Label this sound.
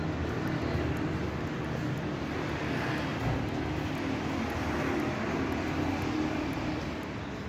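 vehicle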